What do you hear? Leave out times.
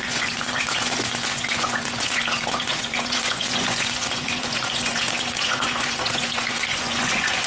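Raw potato slices sizzling and crackling in hot oil as they are dropped into the pan.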